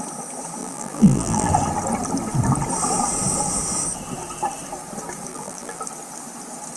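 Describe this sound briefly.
Scuba diver breathing through a regulator underwater: a hiss on each inhale.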